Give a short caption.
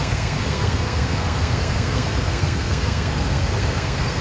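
Steady rushing water below a dam: an even roar, heaviest in the low end, that stays unchanged throughout.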